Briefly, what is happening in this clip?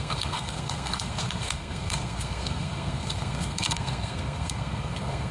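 Sharp plastic clicks and taps from an SJRC F11 drone controller as its fold-out phone holder is snapped shut and the controller is set into a foam case insert.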